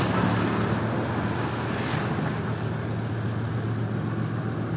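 Diesel locomotives running in the distance: a steady low engine hum under an even wash of noise, with no distinct events.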